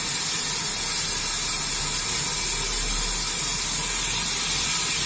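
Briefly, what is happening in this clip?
Gas-oxygen burner on a glass bottle mouth threading machine hissing steadily as its flame heats a glass tube.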